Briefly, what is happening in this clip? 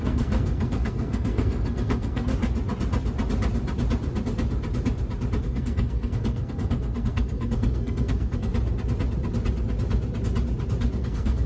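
Steam road locomotive running along the road, heard from its cab as a steady, fast mechanical clatter over a low rumble.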